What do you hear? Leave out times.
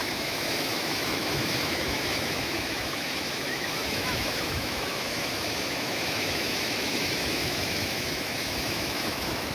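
Shallow sea surf washing in over a sandy beach, a steady rush of breaking water and foam.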